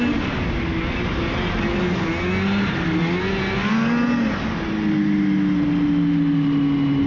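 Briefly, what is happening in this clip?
Snowmobile engine heard on board while riding.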